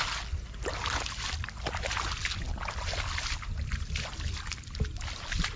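Feet wading and kicking through shallow muddy water, splashing and sloshing in irregular strokes.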